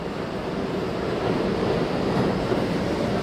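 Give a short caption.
An R32 subway train pulling out of the station and running past, a steady loud rumble of motors and wheels on the rails.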